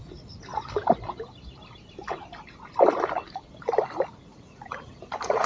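Water splashing in short, irregular bursts, about five of them.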